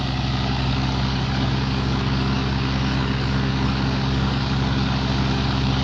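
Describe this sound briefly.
New Holland Ghazi 65 hp tractor engine running steadily under heavy load, powering a threshing machine whose drum and fan add a dense, even whirring.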